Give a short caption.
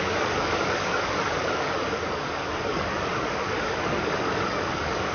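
Heavy rain falling steadily on tiled roofs and palm trees, an even hiss with no let-up.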